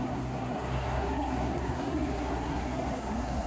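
Steady outdoor rumble with faint voices in the background.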